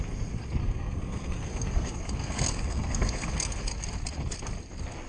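Conway WME downhill mountain bike riding a rough dirt trail. Wind rumbles on the action camera's microphone, and the bike rattles and clatters over the ground. The noise eases near the end as the bike slows.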